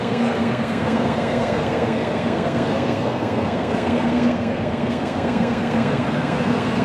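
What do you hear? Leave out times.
Double-stack intermodal freight train's loaded well cars rolling past at close range: a loud, steady rush of steel wheels on rail over a low hum.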